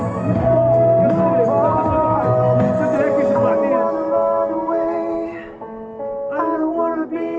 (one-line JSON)
{"title": ":jaramanah: :ameer no promises: - thirtyone", "date": "2008-10-31 10:31:00", "latitude": "33.49", "longitude": "36.33", "altitude": "676", "timezone": "Asia/Damascus"}